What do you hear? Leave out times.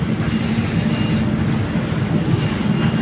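Steady low rumble with a hum under it.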